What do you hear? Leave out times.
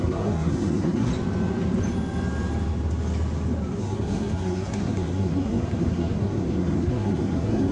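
Volvo B6LE bus's six-cylinder diesel engine running under way, heard from inside the passenger cabin as a steady low drone with road noise.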